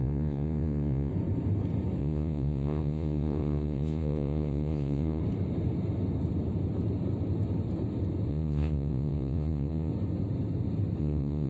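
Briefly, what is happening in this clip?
Steady low roar of an Airbus A320neo's jet engines and airflow, heard inside the cabin while the plane lifts off and climbs out.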